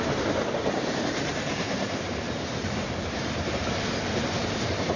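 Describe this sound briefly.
Double-stack intermodal well cars rolling past at speed: a steady rumble of steel wheels on rail with continuous clicking over the rail joints.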